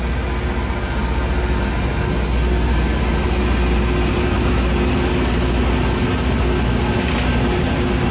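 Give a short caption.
Loram rail grinding train working the track: a steady low diesel rumble under a dense, rasping grinding hiss and a steady hum.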